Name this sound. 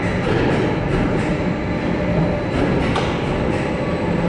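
roller coaster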